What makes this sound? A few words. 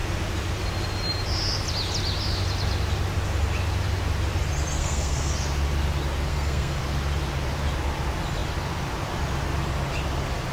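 ambient noise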